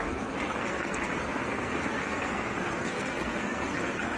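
Rice boiling hard in meat broth in a large pot: a steady, dense bubbling, at the stage just after the rice is added and before it has soaked up the liquid.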